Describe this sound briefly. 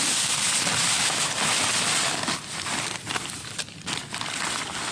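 Coarse sand pouring from a plastic bag into a plastic tub, with a steady hiss and the bag crinkling.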